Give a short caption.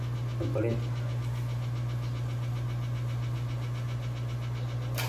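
A cat meowing a few times.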